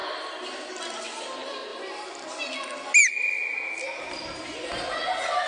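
Indistinct children's chatter and movement echoing in a large gym hall, with one short high squeak about three seconds in that drops in pitch and then holds briefly.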